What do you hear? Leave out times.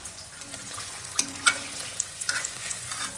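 Samosas deep-frying in hot oil.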